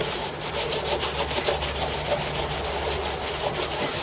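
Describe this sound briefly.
An aluminium block being hand-rubbed with an abrasive pad in quick back-and-forth scrubbing strokes, deburring freshly drilled metal.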